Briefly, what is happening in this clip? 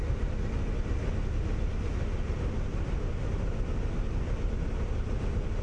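Steady low engine rumble with rushing water and wind noise, heard from aboard a moving boat.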